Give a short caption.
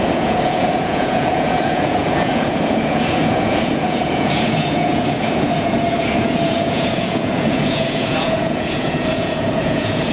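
Stockholm Metro C14 subway car running, heard from inside the car: a steady rumble of wheels on rail with a whine that slowly drops in pitch.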